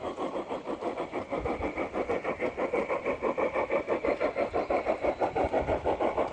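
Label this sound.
model train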